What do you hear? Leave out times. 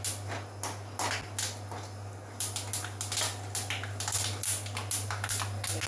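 Metal mesh ladle scraping and clicking against an iron kadai as melon seeds are stirred while they roast in ghee.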